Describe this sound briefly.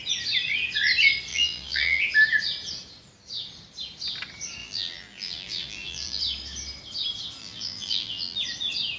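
Morning chorus of birds: many small birds chirping and singing over one another in quick, overlapping high notes.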